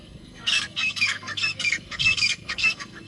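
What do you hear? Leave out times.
Grey francolin calling.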